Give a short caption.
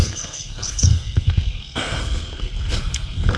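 Rustling and scattered sharp clicks from plum branches being handled as fruit is picked by hand, over irregular low rumbling from wind or handling on the microphone.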